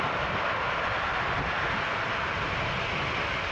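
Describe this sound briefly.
Boeing 777 freighter's twin GE90 jet engines running at high power as it rolls down the runway. A steady, loud jet noise that fades slightly as the aircraft moves away.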